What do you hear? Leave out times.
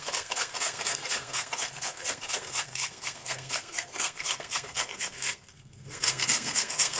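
Cabbage being shredded on a handheld plastic mandoline slicer.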